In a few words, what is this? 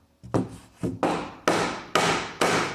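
hammer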